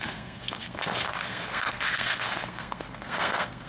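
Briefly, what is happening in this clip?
US paper currency, a stack of $50 and $20 bills, handled and flipped through: irregular crisp crinkling and rustling of the bills, with sharp snaps and flicks as individual bills are turned.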